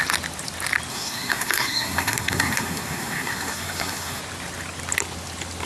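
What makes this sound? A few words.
shrew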